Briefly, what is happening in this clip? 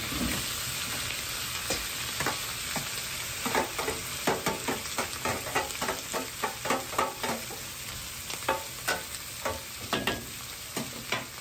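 Ground pork sizzling in a hot wok, with a metal ladle repeatedly scraping and clinking against the wok as the meat is stirred and broken up.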